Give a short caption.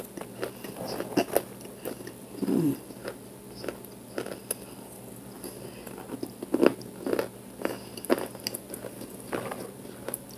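Close-up biting and chewing of hard baked cornstarch chunks: irregular, sharp crunches and crackles, with gaps between bites.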